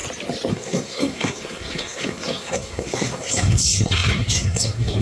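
Wooden spoon beating cake batter of margarine, sugar and egg in a bowl: rapid, irregular knocks and scrapes that get heavier about three and a half seconds in.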